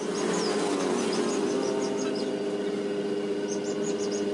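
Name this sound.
buzz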